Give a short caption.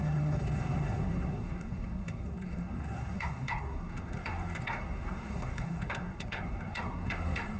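Wrench working a bolt on the exhaust manifold bracket from under the car.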